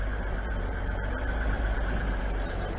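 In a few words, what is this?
truck engine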